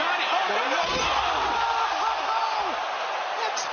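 Wrestling-arena sound: crowd noise with shouting voices throughout, and a heavy thud on the wrestling ring about a second in as a wrestler is driven down onto the mat.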